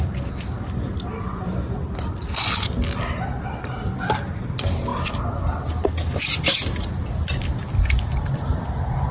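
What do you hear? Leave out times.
A steel knife and metal tongs clinking and scraping against a large steel pan and china plates as pieces of baked lamb are cut and lifted out of the juices, with several sharp clinks.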